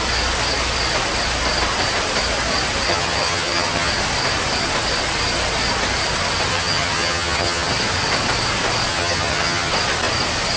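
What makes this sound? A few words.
insect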